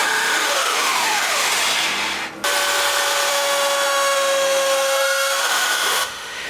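A whining machine noise falling in pitch, then an electric belt sander running steadily on a wooden board with a level whine, stopping about five and a half seconds in. Near the end, quick regular rubbing strokes of sanding begin.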